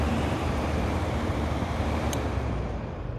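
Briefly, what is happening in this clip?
Comfort Zone space heater's fan running steadily: a rush of air with a low motor hum.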